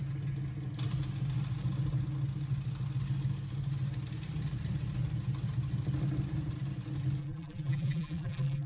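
Polynesian show drums played in a fast, continuous roll, a loud low rumble that cuts off suddenly near the end.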